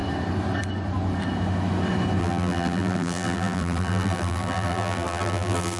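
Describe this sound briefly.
CN diesel freight locomotives passing close by, a strong low engine drone with a few sharp clacks from the wheels.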